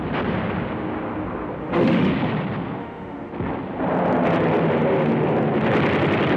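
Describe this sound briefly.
Gunfire and artillery explosions of a battle: a continuous din of shots and blasts.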